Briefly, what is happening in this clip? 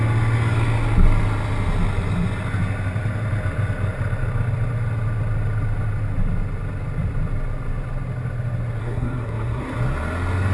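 Polaris Indy 340 snowmobile's two-stroke engine running at a steady, moderate speed while riding a trail.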